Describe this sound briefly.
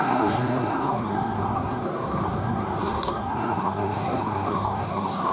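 Insects droning steadily at a high pitch.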